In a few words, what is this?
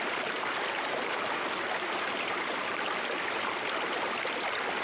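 stream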